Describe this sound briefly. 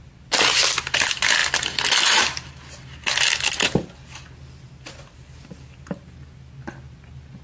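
Foil blind-bag wrapper crinkling loudly as it is handled, in two spells.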